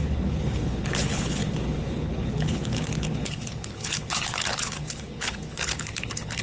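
Shopping cart rolling across a store floor with a steady low rumble that fades about three and a half seconds in, followed by scattered crinkling and clicking.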